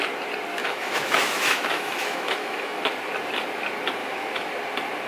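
Chewing a mouthful of chip topped with fish and melted cheese: faint, irregular crunches, most of them in the first couple of seconds, then sparser small clicks.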